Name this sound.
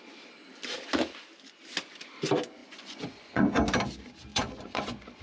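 drain tool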